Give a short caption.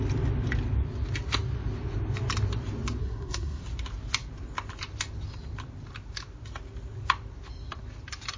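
Irregular small plastic clicks and taps as the plastic housing and cover of a Kiekert electric door lock are handled and pressed together.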